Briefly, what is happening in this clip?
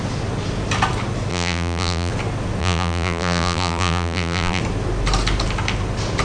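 Typing on a computer keyboard: irregular runs of key clicks broken by short pauses.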